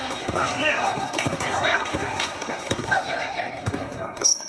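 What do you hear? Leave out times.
Basketball bouncing on a gym court during play, a series of short thuds, over many indistinct voices of players and spectators echoing in a large gym.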